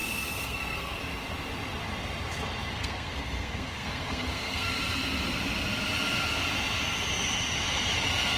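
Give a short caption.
Class 717 electric multiple unit departing the station.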